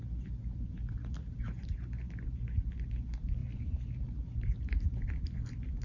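A cat chewing and crunching dried catnip leaves, a scatter of small crisp clicks over a steady low hum.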